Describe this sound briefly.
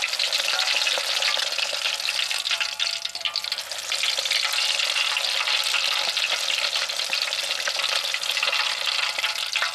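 Bacon-wrapped breakfast bombs deep-frying in hot oil in a metal pot, with a steady crackling sizzle.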